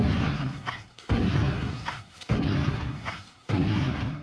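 Four gunshots fired upward in quick succession, about a second and a quarter apart. Each is a sharp blast with a booming tail that dies away over about a second, far heavier than an air rifle's report.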